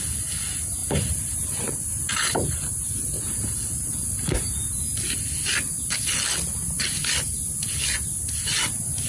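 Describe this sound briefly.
Irregular scraping, rubbing and knocking of hand building work, with a few sharp clicks.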